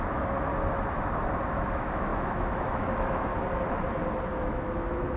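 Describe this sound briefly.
Steady noise of distant road traffic, with faint drawn-out tones of passing vehicles slowly sliding in pitch.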